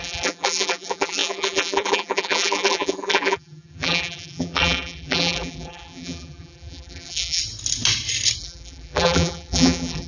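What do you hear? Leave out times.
Handling noise from a homemade steel clamp jig being worked on a block of wood: many scattered clicks, clinks and light knocks of metal and wood on a tabletop.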